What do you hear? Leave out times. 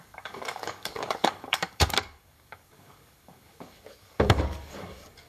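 Containers being set down on a kitchen countertop: a glass coffee jar, a bag of protein powder, a creamer bottle and a plastic milk jug. A run of light clicks and taps.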